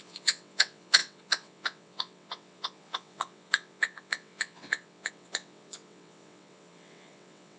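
A quick series of sharp mouth clicks close to the microphone, about three a second for some five seconds, then they stop.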